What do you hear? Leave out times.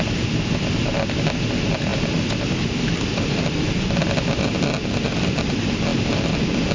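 Steady cabin noise inside a Boeing 787-8 in flight after takeoff: a loud, even rumble of engines and rushing air, heaviest low down, with a faint steady whine above it.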